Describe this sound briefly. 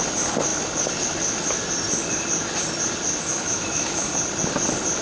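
Forest insects chirring in a steady, high-pitched trill, with faint scattered clicks and rustles beneath.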